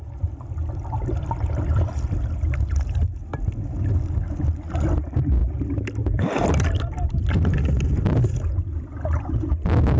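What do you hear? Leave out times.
Muffled rumble and sloshing of churning seawater, heard through an action camera's waterproof housing dipped below the surface beside a fishing net being hauled, with scattered knocks and splashes.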